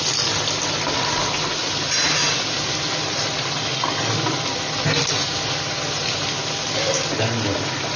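Chana dal fritters (masala vada) sizzling steadily as they deep-fry in hot oil, with a metal slotted spoon striking the pan about two and four and a half seconds in as the fritters are turned.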